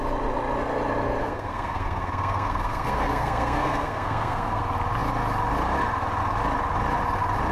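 Yezdi Adventure motorcycle's single-cylinder engine running under way, its pitch rising and falling a few times from about three seconds in.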